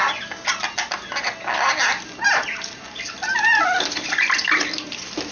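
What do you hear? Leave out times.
Rainbow lorikeet chattering in a run of short, raspy calls.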